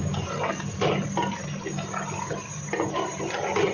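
Wooden spoon stirring mutton in an aluminium pressure cooker, scraping and knocking against the pot in irregular sharp clicks over the bubbling of the boiling meat liquid. A steady low hum runs underneath.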